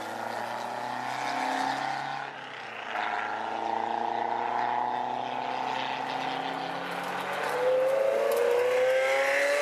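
Sports car engines accelerating past on a road course, one car after another, each note climbing in pitch as it pulls through the gears; the loudest climb begins about seven seconds in.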